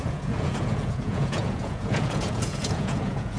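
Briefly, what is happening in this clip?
John Deere 3400 tractor engine running steadily under load while driving a Claas Markant 50 small square baler. The baler knocks in a steady rhythm as it presses hay into small bales.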